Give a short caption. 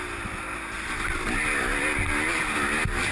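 Dirt bike engine running hard on a bumpy trail, its pitch rising and falling as the throttle is worked, with wind rush and a few sharp knocks from the bumps.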